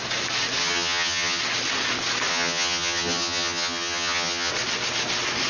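Fingers scrubbing shampoo-lathered hair: a faint, rapid, scratchy rubbing.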